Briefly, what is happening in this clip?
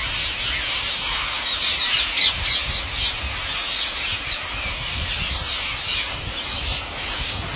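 A huge flock of rose-ringed parakeets calling all at once: a dense, unbroken chorus of high-pitched squawks.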